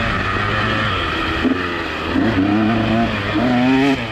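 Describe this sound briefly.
KTM two-stroke motocross bike engine, heard from the rider's helmet camera, revving hard and dropping back over and over as the throttle is opened and closed and the gears change, with a steady rush of noise under it.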